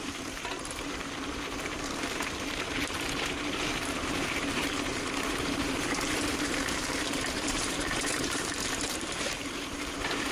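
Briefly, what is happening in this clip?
Mountain bike being ridden: a steady rush of tyre and wind noise with frequent rattles and clicks from the bike over rough ground, and a steady hum underneath.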